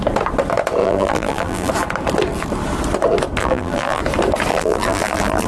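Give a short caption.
A car tyre rolling slowly over a row of upturned red plastic cups and paper cups, crushing them one after another.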